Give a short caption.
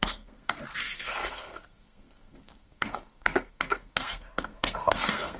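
A spoon stirring thick, sticky glue slime in a glass bowl.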